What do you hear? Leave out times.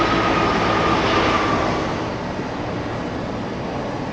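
Boeing 767 twin-engine jet airliner landing and rolling out: a loud engine roar with a whine that falls steadily in pitch.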